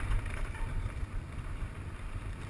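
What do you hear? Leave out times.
Wind buffeting the camera microphone while a mountain bike descends a rocky dirt trail, with the uneven rumble and rattle of the tyres and bike jolting over the ground.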